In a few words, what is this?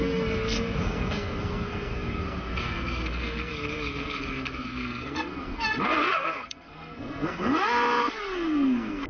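motorcycle engine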